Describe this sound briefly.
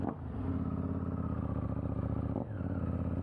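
KTM 890 Duke R's parallel-twin engine running steadily at idle.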